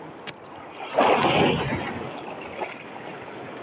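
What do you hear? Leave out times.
Shallow surf washing around the wader.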